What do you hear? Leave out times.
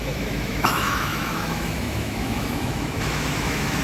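Outdoor city background: steady traffic noise with a low rumble.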